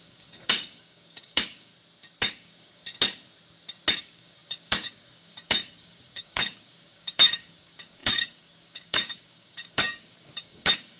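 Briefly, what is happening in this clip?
Hammer blows on a hot steel bar over an anvil, forging a hammer eye drift to its taper.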